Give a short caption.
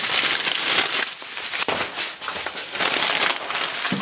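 Rustling and crinkling of a plastic take-out bag being handled.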